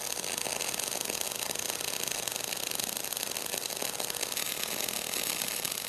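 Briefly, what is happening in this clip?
MIG welding arc from a Miller CP-300 wire-feed welder, a steady crackling hiss as weld passes are laid to build up worn steel.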